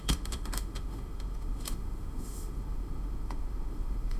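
A few scattered keystrokes on a computer keyboard, short separate clicks over a faint steady hum.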